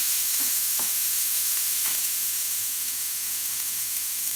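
Chopped onions sizzling steadily in hot oil in a nonstick frying pan while a wooden spatula stirs them, with a few light knocks of the spatula against the pan.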